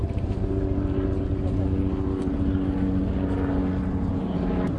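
An engine drone: a steady pitched hum over low rumbling noise.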